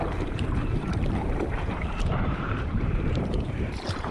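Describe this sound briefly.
Water sloshing and splashing against a surfboard as it is paddled through choppy water, with wind rumbling on the board-mounted microphone.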